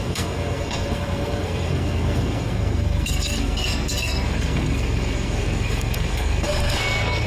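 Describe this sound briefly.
A butcher's knife working through water buffalo meat on a wooden chopping block, giving scattered sharp clicks and clinks over a steady low rumble, with a few brief louder swells of noise.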